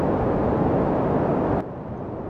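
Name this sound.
ambient noise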